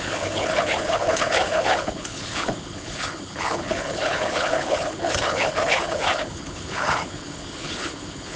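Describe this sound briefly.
A spatula scraping and stirring eggs around a non-stick frying pan in hot oil: irregular scrapes and rubs over a low sizzle as the eggs scramble.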